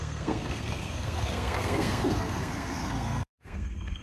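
Steady outdoor background noise with a low rumble and a couple of faint knocks; it cuts off suddenly near the end.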